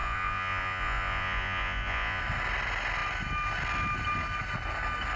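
Handheld electrosmog RF meter (50 MHz–3.5 GHz) in audible mode, its speaker putting out a steady hissing static with a thin, high whine running through it: the meter turning the microwave signals from nearby cell-tower antennas into sound, here at high, constant levels.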